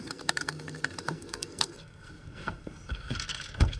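Clicks and rattles of a plastic control-unit housing being handled as its cover is taken off, then a heavy thump near the end, the loudest sound.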